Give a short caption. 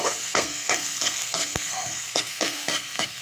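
Chopped onion and garlic sizzling in a little hot oil as they are sautéed.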